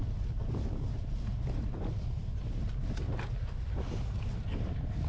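Wind buffeting a handlebar-mounted GoPro on a moving cyclo-cross bike, a steady low rumble, with scattered knocks and rattles from the bike over the ground.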